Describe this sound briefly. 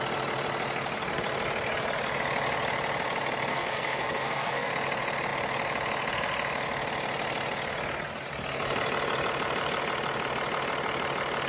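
Heavy truck diesel engine idling steadily, heard close up in the engine bay, on a truck whose overheating the owner puts down to an EGR cooler problem.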